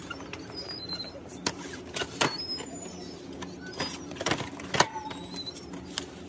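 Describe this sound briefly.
Sharp clicks and knocks of a shop's glass door and a drink cooler's glass door being opened and cardboard drink cartons being handled, scattered through the stretch over a steady low hum.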